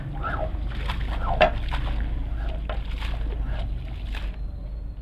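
A squeegee pushing soapy water across a soaked wool rug, the water sloshing and splashing off the rug's edge in irregular surges, over a low steady hum.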